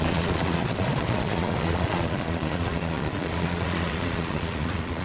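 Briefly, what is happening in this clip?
Freight train of covered hoppers and tank cars rolling past at close range: a steady rumble of steel wheels on rail, with the clickety-clack of wheels over rail joints.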